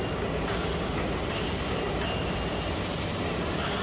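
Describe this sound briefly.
An ABA plastic film blowing line running: a steady, loud machinery din with a low hum and a faint high whine, as the film winds onto the winder.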